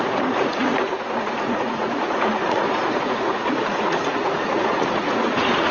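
Steady rain during a thunderstorm, with a faint low wavering hum underneath. Near the end the rain hiss becomes suddenly much louder.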